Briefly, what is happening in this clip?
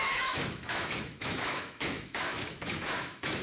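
A step team stepping in unison.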